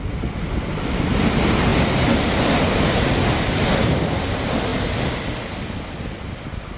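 JR East E4 series double-deck Shinkansen running through a station at speed: a steady rush of air and wheel noise that swells about half a second in, holds for several seconds as the train passes, then fades near the end.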